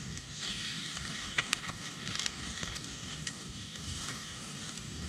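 Steaks sizzling as they are laid into a hot frying pan over a wood fire: a steady frying hiss with a few faint clicks.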